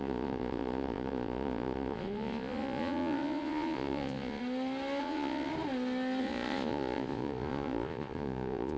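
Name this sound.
car engine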